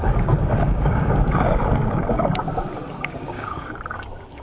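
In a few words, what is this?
scuba bubbles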